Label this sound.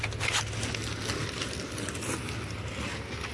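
handling noise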